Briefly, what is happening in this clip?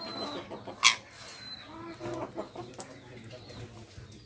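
Indian ringneck parakeets chattering: many short falling chirps and soft murmuring calls.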